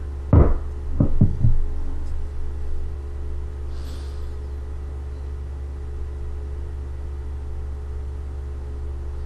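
A single sharp knock, followed about a second later by three lighter clicks, over a faint steady hum.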